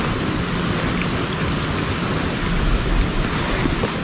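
Wind buffeting the microphone: a steady hiss with gusty low rumble, strongest around three seconds in, and a few faint ticks.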